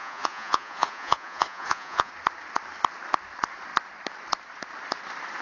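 Congregation applauding, with one pair of hands close to the microphone clapping loudly in an even beat of about three and a half claps a second that stops about five seconds in, while the crowd's applause goes on underneath.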